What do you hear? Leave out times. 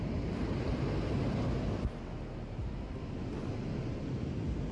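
Surf washing onto a beach, with wind on the microphone.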